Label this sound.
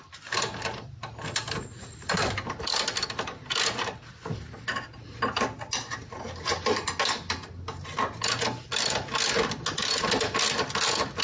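ratchet wrench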